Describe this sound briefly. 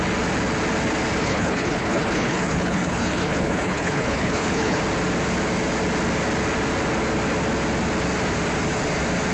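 Plastic film washing line running: a steady drone of motor-driven paddle drums turning in the wash tanks, with a constant low hum and water churning.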